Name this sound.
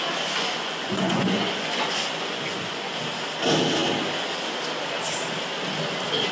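microphone handling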